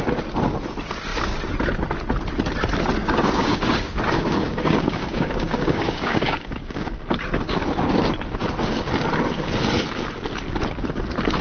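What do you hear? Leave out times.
Commencal Meta SX V4 enduro mountain bike descending a rough dirt trail: wind rushing on the chest-mounted camera's microphone over tyre noise and a constant run of knocks and rattles from the bike going over rocks and roots.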